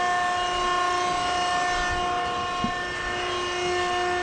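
Denver 17-ton hydra-mechanical press brake running idle, its hydraulic pump and motor giving a steady whine with several overtones. There is one small click about three seconds in.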